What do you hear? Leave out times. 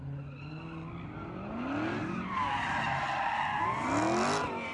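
A car drifting in circles: its tires squeal in long, wavering screeches while the engine revs up and down again and again.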